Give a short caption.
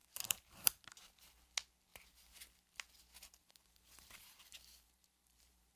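Clear plastic blister pack being pried and peeled open.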